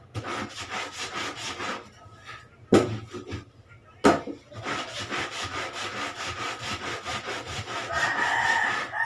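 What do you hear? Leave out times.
Wet laundry being hand-scrubbed: soapy cloth rubbed between the hands and scrubbed with a brush on a board, in quick, steady strokes.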